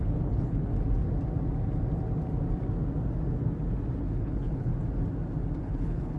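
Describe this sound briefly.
Steady low rumble of road and engine noise inside a car's cabin while driving.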